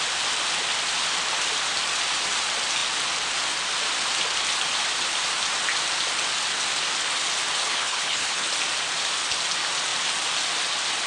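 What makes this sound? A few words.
rain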